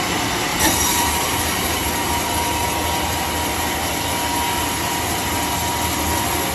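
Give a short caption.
Homemade sawmill cutting along a teak log: a steady, loud run of the saw blade through the wood, with a faint steady whine and two sharp knocks along the way.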